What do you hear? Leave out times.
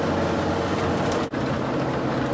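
Car driving along a road, heard from inside the cabin: steady engine and tyre noise with a low drone, broken by three brief drops in sound.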